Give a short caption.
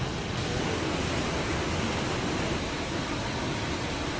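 Steady rushing roar of a waterfall cascading over rocks into a pool.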